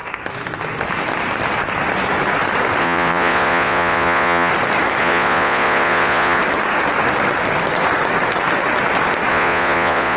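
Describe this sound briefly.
Audience applauding.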